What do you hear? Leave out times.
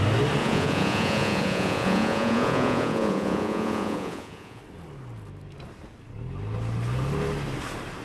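Toyota Tacoma pickup's engine revving hard again and again, each rev rising and falling in pitch, as the truck tries to drive itself out of deep, slushy snow it is stuck in, its tyres spinning.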